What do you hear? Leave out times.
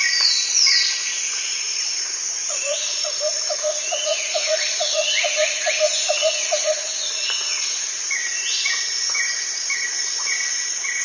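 Wild birds calling over a steady high insect buzz.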